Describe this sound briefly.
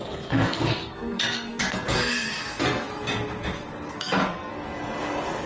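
Spoons knocking and scraping against bowls as toddlers eat, with several sharp clinks spread through.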